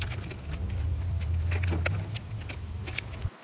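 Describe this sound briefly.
A wrench and metal fittings clinking and knocking as a replacement AC condenser is fastened into a truck's front end: scattered sharp clicks.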